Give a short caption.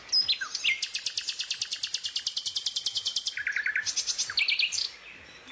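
Common nightingale singing: varied phrases of fast repeated notes and trills at many pitches, separated by short pauses.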